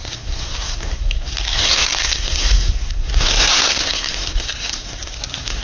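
Dry leaf litter rustling and crinkling, swelling twice in the middle, over a low rumble of wind on the microphone.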